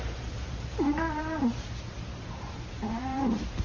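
A cat hidden under a blanket gives two drawn-out, wavering meows, the first about a second in and the second about three seconds in.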